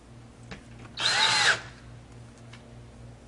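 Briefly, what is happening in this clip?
Cordless drill driving screws into a hinge on a wooden cabinet door.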